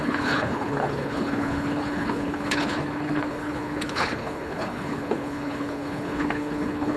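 Boat motor running steadily at low speed, a constant even hum. Scattered sharp clicks and knocks come and go over it.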